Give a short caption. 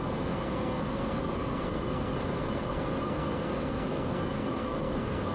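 Cessna 208B Grand Caravan's Pratt & Whitney PT6A turboprop engine and propeller running at steady power on approach, heard loud from inside the cabin: an even rushing noise with several steady whining tones over it.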